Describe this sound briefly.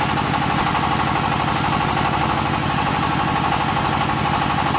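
Small engine of a portable hydraulic soil-sampling drill rig running steadily under load while the drill rod bores into the ground.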